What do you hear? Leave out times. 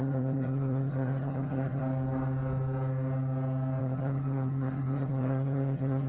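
The AIDAperla's ship horn sounding one long, deep, steady blast as the cruise ship departs, heard from its own deck.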